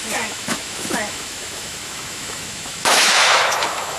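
A single gunshot about three seconds in, sudden and loud, dying away over most of a second.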